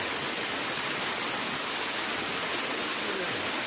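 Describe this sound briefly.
Small waterfall pouring steadily down a rock face and splashing into a shallow pool, a constant rushing of water.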